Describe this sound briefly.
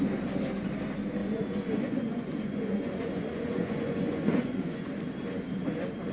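City bus engine and road noise heard inside the cabin, a steady low drone.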